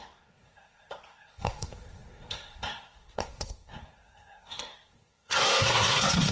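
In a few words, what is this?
car engine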